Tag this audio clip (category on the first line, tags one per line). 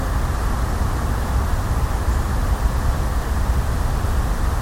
Soundscapes > Nature
phenological-recording
meadow
nature
raspberry-pi